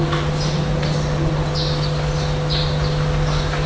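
Pause in a sung poem recitation: a steady low hum of room tone, with faint, short, high chirps of small birds scattered through it every half second to a second.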